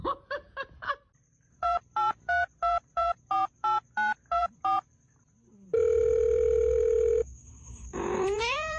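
Telephone keypad tones: nine beeps at about three a second, followed by a steady dial tone lasting about a second and a half. Near the end a single drawn-out call rises and then falls in pitch, and a few short pitched calls come at the very start.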